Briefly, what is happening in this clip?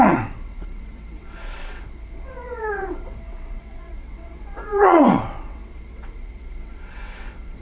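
A man groaning and grunting with effort while curling a heavy barbell.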